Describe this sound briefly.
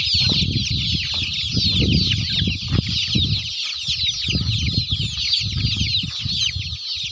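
A large flock of young native chickens peeping without a break, a dense chorus of many short, high, falling calls. Low rumbles come and go underneath.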